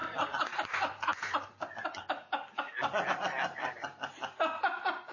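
Men laughing hard, a quick, steady run of ha-ha pulses.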